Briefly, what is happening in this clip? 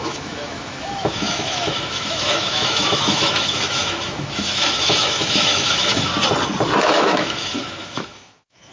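Ryobi 9-inch bandsaw's wheels and blade being turned by hand to check the blade tracking.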